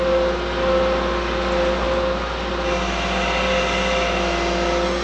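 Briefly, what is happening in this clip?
Kato compact track loader's diesel engine running steadily while the loader backs away, its pitch shifting a little.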